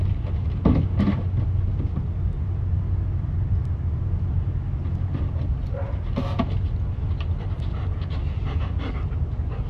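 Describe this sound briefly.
A dog panting over a steady low rumble, with a few short, sharp clicks scattered through.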